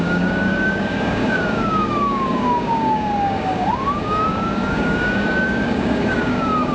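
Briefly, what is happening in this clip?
Fire department response vehicle's siren in a slow wail: the pitch climbs quickly.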